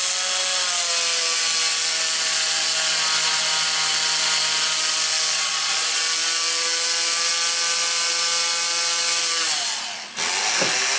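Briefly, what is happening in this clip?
Oscillating multi-tool (Ridgid JobMax) running with a steady high buzz, held against a tire's valve stem to vibrate ceramic balancing beads down through the stem into the tire.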